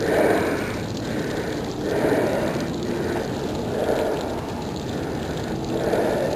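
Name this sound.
breathing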